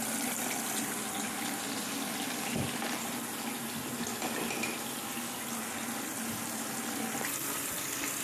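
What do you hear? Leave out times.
Bathroom sink tap running steadily into the basin and down the drain.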